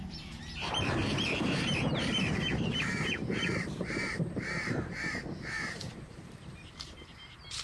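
Crows cawing in a steady series of about two caws a second, with more caws near the end. Under the first caws, dry maize leaves rustle loudly as they are pushed aside, starting about half a second in and dying away by the middle.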